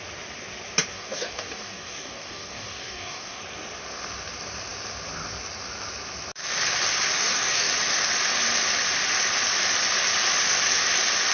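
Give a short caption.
Okra and potato curry sizzling in a metal wok as it nears done.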